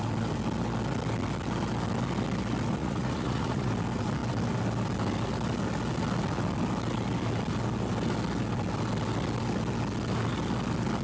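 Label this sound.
airplane engine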